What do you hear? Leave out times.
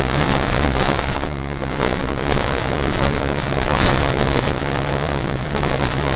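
Yamaha XJ750's four-cylinder engine running steadily as the motorcycle rides along, under heavy wind rush on the microphone.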